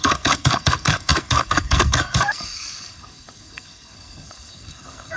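Wire whisk beating egg yolks and sugar in a plastic bowl: quick, even clicking of the wires against the bowl, about five strokes a second, which stops about two and a half seconds in.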